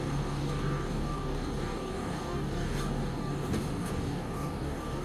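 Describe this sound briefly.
Interior of a Neoplan USA AN459 articulated diesel transit bus under way: the engine and drivetrain run with a steady low hum, and a faint steady high tone runs above it.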